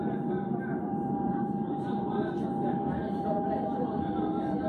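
Electric commuter train running on the rails, heard from inside a carriage, with a steady high whine through most of the stretch. Another train passes close alongside near the start.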